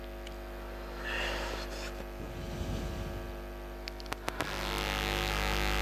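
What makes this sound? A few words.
mains hum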